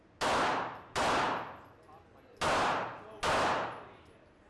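Four handgun shots fired as two pairs, the shots in each pair under a second apart, each with a long echo off the walls of an indoor range.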